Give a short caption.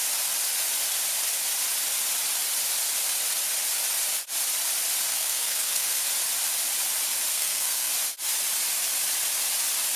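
Steady rush of a mountain waterfall cascading over rock, a hiss heaviest in the high end, broken by six brief dropouts.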